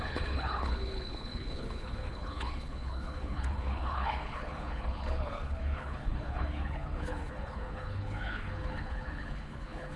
unna, bahnhofstraße, bells on noon
near the main station on a small place, rare traffic passing by, some car doors being closed, the church bells in the distance
soundmap nrw - social ambiences and topographic field recordings